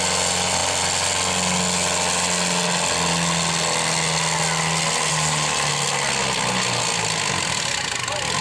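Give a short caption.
Minneapolis-Moline U tractor's four-cylinder engine running under full load while pulling a sled.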